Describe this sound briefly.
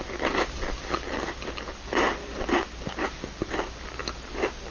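A person chewing and crunching chocolate snacks with an open mouth, with irregular crisp crunches and mouth clicks throughout.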